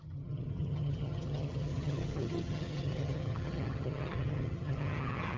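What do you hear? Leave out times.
A vehicle engine idling with a steady low hum.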